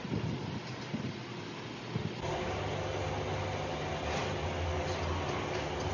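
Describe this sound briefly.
Metalworking in a workshop: scattered light metal clicks and taps.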